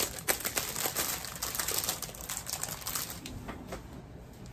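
Plastic packaging of a diamond painting kit crinkling and crackling as it is handled and opened, dense for the first few seconds, then thinning to a few scattered clicks.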